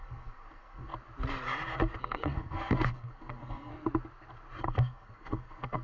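River water sloshing and splashing as a person wades through it, coming in uneven bursts that are loudest about one to three seconds in and again near the end.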